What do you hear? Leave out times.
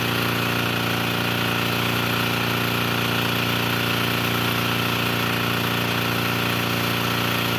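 Small single-cylinder engine running at a steady speed on a torque-and-power test rig, fuelled with oil made from pyrolysed plastic. The pitch and loudness hold even throughout.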